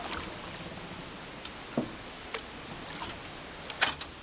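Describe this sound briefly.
Steady, even hiss of wind on the microphone.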